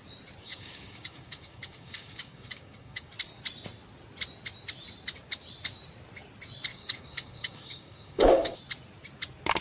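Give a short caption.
Steady high-pitched trilling of insects in vegetation, dotted with many short ticks.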